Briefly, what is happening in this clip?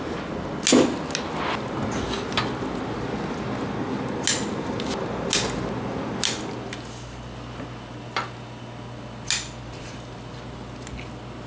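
Kitchen work on raw beef intestines.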